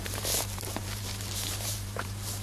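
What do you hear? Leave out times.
Footsteps crunching through dry grass and dry branches crackling and snapping as they are handled at a brush pile, in irregular sharp strokes.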